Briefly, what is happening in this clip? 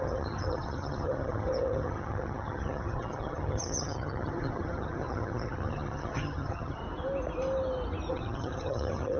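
Small songbirds calling with repeated high, falling chirps and short rapid trills over a steady low rumble.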